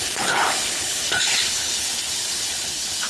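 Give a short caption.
Burgers and potato wedges sizzling on a Blackstone flat-top griddle.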